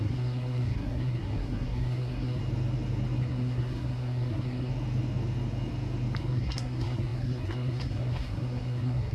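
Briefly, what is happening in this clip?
A steady low electrical or mechanical hum from the running bench equipment.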